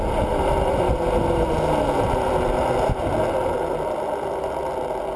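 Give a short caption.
Kawasaki dirt bike's engine running under way, its pitch rising and falling as the rider works the throttle, picked up by a camera mounted on the bike.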